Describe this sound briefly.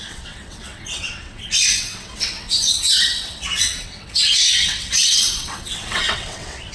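Two kittens play-fighting on a tiled floor: quick irregular scuffling and scratching of paws and claws on tile.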